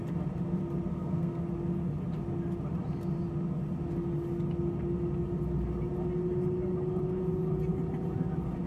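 Airbus A320 cabin interior near the wing while taxiing: the CFM56 engines at low thrust give a steady low rumble with a whine over it that edges slightly higher in pitch about halfway through.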